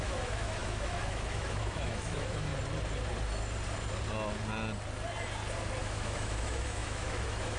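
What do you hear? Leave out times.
Steady rumble of idling and slow-moving vehicle engines in congested street traffic, heard close up from inside a vehicle.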